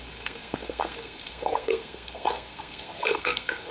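A man drinking from a plastic cup, with a few faint, separate gulps and swallows spread through.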